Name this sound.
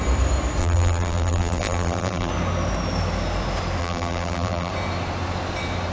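train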